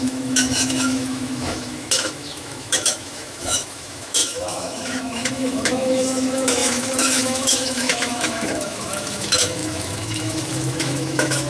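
Radish and carrot pakoras sizzling as they deep-fry in hot oil in an iron kadai, with a metal spatula scraping and clicking against the pan again and again as they are turned.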